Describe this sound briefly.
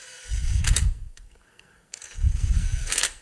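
Cordless DeWalt driver with a socket bit running bolts into the back of a steel three-jaw lathe chuck, in three short bursts. The bolts are being run in only to snug them loosely, though they are driven in harder than meant.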